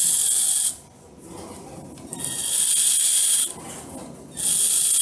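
The small brushed motors-on-axle of a 1/24-scale rock crawler spin its wheels with no load, giving three short bursts of high whirring under throttle: one about a second long at the start, one that swells in the middle, and one near the end. The front and rear motors, each driven by its own 10A brushed ESC, start together.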